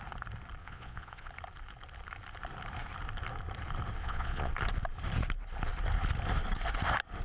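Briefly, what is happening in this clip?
Wind rushing over an action camera's microphone, with the hiss of riding through deep powder snow.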